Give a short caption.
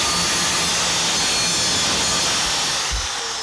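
Angle grinder with a thin cut-off wheel slicing through sheet metal along a fender seam to open the gap for butt welding.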